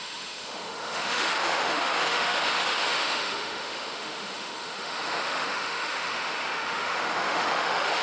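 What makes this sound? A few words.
ocean waves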